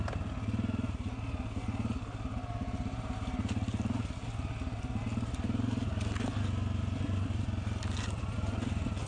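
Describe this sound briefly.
Dirt bike engine running at low, fairly steady revs, with a few brief knocks from the bike as it rolls over the rough, muddy trail.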